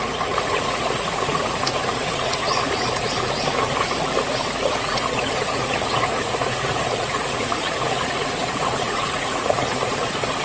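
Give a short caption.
Mountain stream running steadily over rocks, an even rush of water, with a steady high-pitched insect drone above it.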